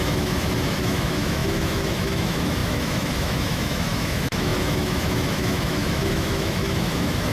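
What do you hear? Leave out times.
Steady roar of Victoria Falls, a dense rushing noise heavy in the low end, with a few brief thumps.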